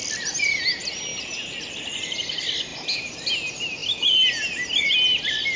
Beaufort, France - Birds waking up during summer time
They began 4:38 AM ! I'm sleeping outside, a great night just left alone on the green grass. And... ok, it's summer time and they began early ! Smashed, I just have a few forces to push on... and let the recorder work. It's a beautiful morning with blackbirds.
8 June 2017, 04:50